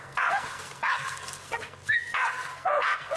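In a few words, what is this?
dog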